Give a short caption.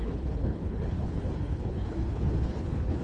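Covered hopper cars of a CN freight train rolling steadily past at close range, steel wheels running on the rails with no let-up.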